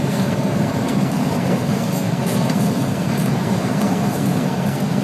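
Steady low hum of an idling vehicle heard from inside the cabin, with a few faint clicks about one and a half to three and a half seconds in.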